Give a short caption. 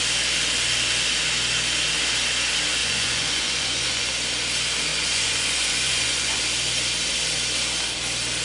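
Instant Pot electric pressure cooker releasing steam through its vent valve, set to venting for a quick release of pressure after cooking: a steady hiss, coming through a towel draped over the valve.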